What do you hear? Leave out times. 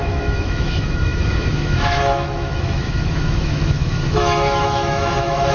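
Diesel freight locomotive horns and a passing freight train.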